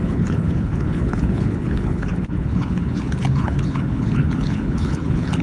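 Whisk stirring flour and cocoa into a liquid batter in a glass bowl: a steady churning with scattered faint clicks of the whisk against the glass.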